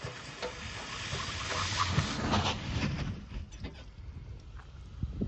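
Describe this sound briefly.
A Renault SUV driving on wet asphalt, its tyres hissing on the water.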